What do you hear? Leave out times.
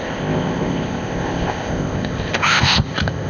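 Steady low hum of a boat motor running.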